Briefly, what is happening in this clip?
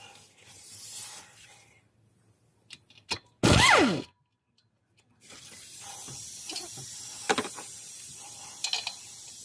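A power tool works on the clutch pressure plate bolts, in two stretches of steady whirring.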